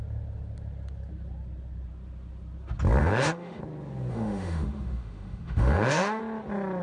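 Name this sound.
car exhaust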